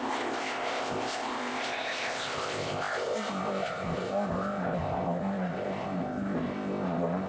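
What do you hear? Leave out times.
Super 1600 rallycross cars' small four-cylinder engines revving hard, the pitch rising and dropping repeatedly with gear changes and lifts as the cars race past.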